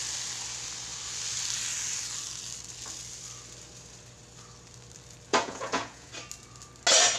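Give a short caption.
Appam batter sizzling in a hot appam pan.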